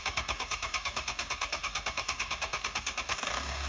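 Toyota HiAce's 1KD-FTV diesel engine cranking on the starter in rapid, even pulses, then catching about three and a half seconds in and settling into a steady idle. It is being started with freshly replaced injectors.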